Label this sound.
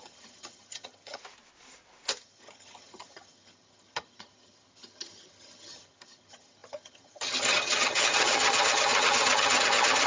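serger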